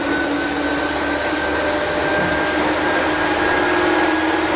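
Tokyu 8500 series train's traction motors running under the car, heard from the seat directly above the motor bogie. It is a loud, steady whine that slowly rises in pitch as the train picks up speed, over rumbling running noise. Motor sound leaking in through the open gangway comes straight into the cabin.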